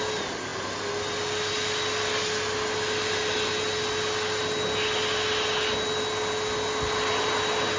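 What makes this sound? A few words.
hand dryer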